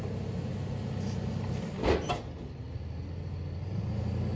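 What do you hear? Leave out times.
McNeilus rear-loader garbage truck's engine idling steadily while recycling is dumped from a plastic wheeled cart into the rear hopper.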